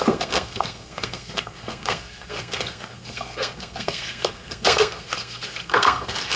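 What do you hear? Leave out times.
Light clicks and knocks as HDPE bottle caps and the plastic blender jar are handled.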